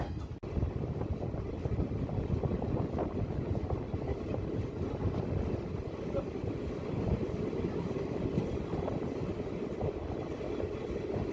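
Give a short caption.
Wheels of a moving passenger train clattering over rail joints and points, heard from the open door of a coach, with a rapid run of sharp clicks over a low rumble.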